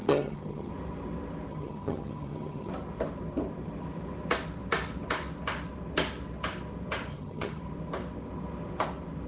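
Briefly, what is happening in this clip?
Kitchen knife chopping onion on a cutting board: a few scattered knocks.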